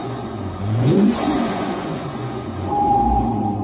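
BMW M2 (F87) engine breathing through an Eventuri carbon-fibre intake, revved once: the pitch rises about a second in and falls back. Near the end it grows louder, with a steady whine.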